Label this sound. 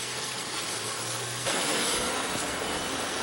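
rain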